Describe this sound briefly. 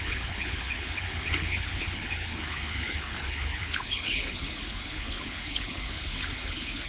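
Crickets trilling steadily in one continuous high note, over a low rumble, with a few faint short chirps.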